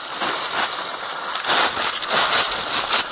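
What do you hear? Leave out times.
A skier's fall heard from a helmet camera: skis and body sliding and scraping over hard snow, a steady gritty hiss.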